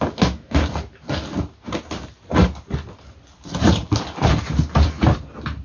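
Scissors cutting through packing tape on a cardboard box, with an irregular run of short scrapes and crackles as the tape and cardboard are worked.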